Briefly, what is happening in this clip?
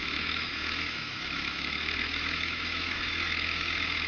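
Go-kart engine running hard close up from the moving kart, its note rising and falling with the throttle.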